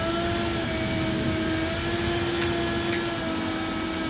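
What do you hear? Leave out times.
Worx corded electric dethatcher running as its tines rake the lawn, a steady motor whine whose pitch wavers slightly under load.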